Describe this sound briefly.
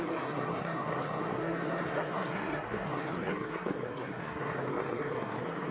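A small vehicle's engine running as it drives along, with road and wind noise.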